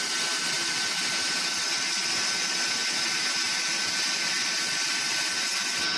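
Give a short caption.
KH 40 automatic pipe-cutting machine running at speed, its spindle turning while the cutters part metal tube into short rings: a steady whine with cutting noise.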